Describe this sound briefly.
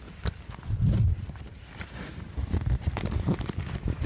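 A tent's door zipper being worked open one-handed in fits and starts, with the tent fabric rustling as it is handled: irregular clicks, scrapes and rustles.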